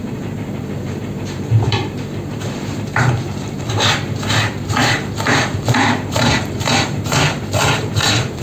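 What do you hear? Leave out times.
Kitchen knife chopping broad bean leaves on a wooden cutting board: scattered single cuts.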